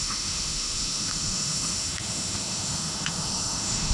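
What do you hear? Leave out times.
Sharp clicks and taps, about five spread through it.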